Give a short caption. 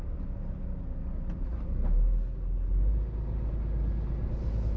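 Scania R500 truck's diesel engine running at low revs while the truck drives, heard from inside the cab over a steady low road and tyre rumble.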